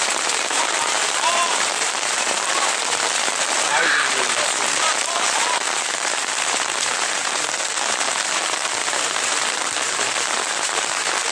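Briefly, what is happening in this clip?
Steady hiss of rain falling.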